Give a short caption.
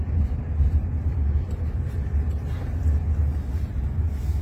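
Road noise inside the cabin of a moving Jaguar I-Pace Waymo robotaxi: a steady low rumble of tyres on the road, with no engine note because the car is electric.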